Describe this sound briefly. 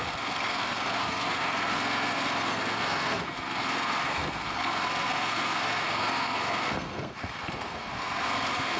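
John Deere 210 lawn tractor's newly swapped-in engine running on its first test after the motor swap. It runs steadily, dipping briefly in level a few times.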